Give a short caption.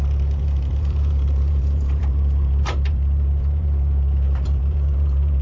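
Fire truck's Cummins diesel engine idling with a steady low hum, with scattered light clicks and knocks from its metal compartment doors and latches being handled.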